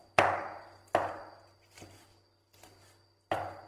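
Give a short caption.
Large kitchen knife chopping boiled pork on a round chopping board.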